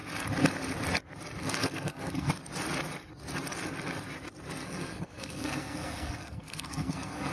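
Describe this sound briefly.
Cardboard jigsaw puzzle pieces rattling and clicking as hands shuffle, sort and slide them across a wooden surface, a dense continuous clatter broken by several brief dropouts.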